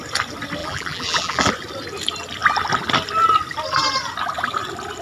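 Shallow muddy water splashing and trickling faintly, with a few short sharp splashes, as fish break the surface and a man wades and reaches into the water.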